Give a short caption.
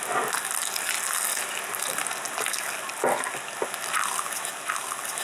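Spatula folding chopped walnuts and dark chocolate into thick banana bread batter in a glass bowl: faint, irregular wet squelches and scrapes.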